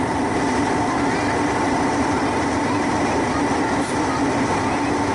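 Steady running noise of a vintage train heard from inside its cab: wheels on rail under a constant machinery hum with a few steady tones.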